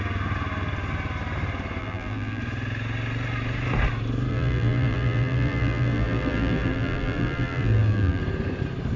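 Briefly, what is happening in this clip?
Suzuki King Quad 750 ATV's single-cylinder engine running while riding a gravel trail.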